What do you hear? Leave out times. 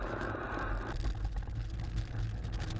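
Steady low rumble of riding noise on a bike-mounted action camera's microphone as a fat-tyre e-mountain bike ploughs through deep snow: wind buffeting and the 4-inch tyres churning snow.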